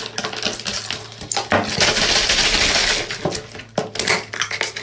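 Kitchen dishes and utensils being handled, clinking and knocking several times, with a steady hiss lasting about a second near the middle.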